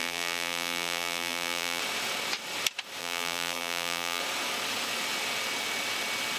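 Steady rushing noise on the flight deck of an Embraer Legacy 600 on approach, with a faint high whine running through it. Just under three seconds in, it drops out briefly with a click and then comes back.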